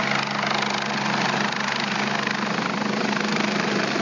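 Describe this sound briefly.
Air ambulance helicopter's rotor and turbine running loud and steady as it descends and comes in to land.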